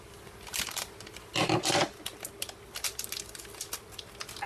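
A crinkly plastic toy blind bag rustling and crackling as it is cut open with scissors: a short crinkle just under a second in, then a louder rustle of about half a second, followed by a few faint ticks.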